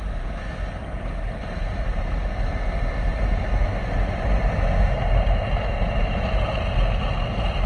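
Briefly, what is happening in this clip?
KTM 390 Adventure's single-cylinder engine running under way, with wind rumbling on the microphone as the bike gathers speed.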